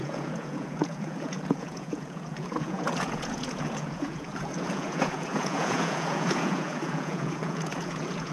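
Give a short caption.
Small sea waves lapping and sloshing against a rocky shore and an inflatable float, with scattered little splashes and drips.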